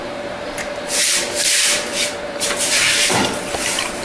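Handling noise: three short rubbing scrapes, the second the loudest, over a faint steady hum.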